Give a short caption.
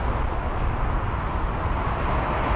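Loud, steady jet-aircraft engine noise: a deep rumble that holds throughout.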